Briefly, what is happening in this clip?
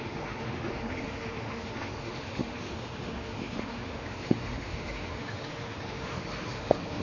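Garden water feature trickling steadily, with a few sharp ticks now and then.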